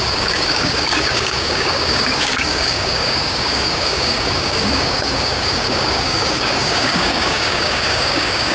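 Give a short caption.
Outdoor ambience of running water under one steady high-pitched drone.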